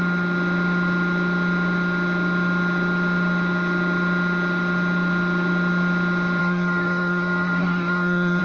Mont-Saint-Guibert, Belgique - The dump
This is the biggest dump of Belgium. Here, a big pump is catching gas in the garbages.
2 October 2016, 13:30